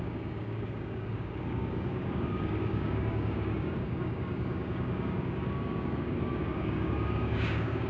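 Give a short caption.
Mercedes-Benz O 405 N2 city bus running under way.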